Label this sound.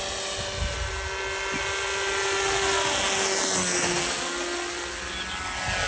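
RC airplane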